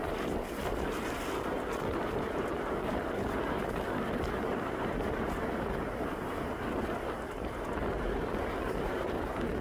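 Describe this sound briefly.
Wind buffeting the microphone on a ferry's open deck over a steady rumble of the ship underway.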